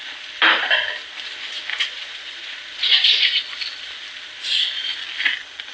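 Spoon stirring thick white sauce in a pan: a few short scrapes and squelches, the first the sharpest, about half a second in.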